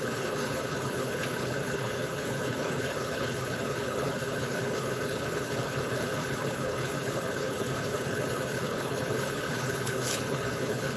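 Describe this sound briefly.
Steady hum of a running electric motor with a few faint whining tones, unchanging throughout.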